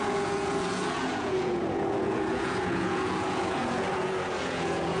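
Several dirt-track race truck engines running hard at once, their overlapping engine notes rising and falling as the trucks circle and pass along the fence.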